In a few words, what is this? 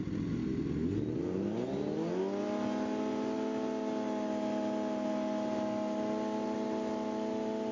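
motorcycle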